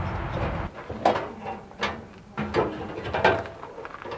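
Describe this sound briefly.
Irregular metal clicks, clanks and rattles of a portable grill being handled and lifted off the rack on a teardrop camper's tongue.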